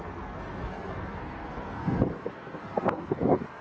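A steady outdoor traffic hum with wind buffeting the microphone: several irregular gusts in the second half, the loudest sounds here.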